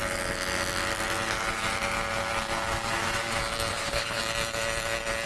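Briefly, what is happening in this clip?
Motorcycle engine running at a steady cruising speed, with wind rushing over the microphone.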